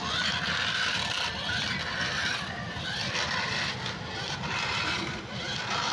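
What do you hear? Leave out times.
Small toy remote-control car's electric motor and gears whirring and its wheels scraping on a tiled floor, rising and falling in spurts as it is driven back and forth.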